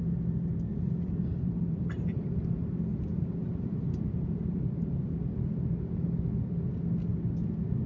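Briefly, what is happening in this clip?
Airbus A330-300 jet engines (General Electric CF6-80E1) heard from inside the cabin during the climb after take-off: a loud, steady drone with a constant low hum over a deep rumble.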